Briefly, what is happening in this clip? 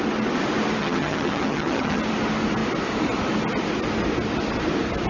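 MetrôRio subway train running past along the platform in an underground station, a steady rushing rumble of its cars.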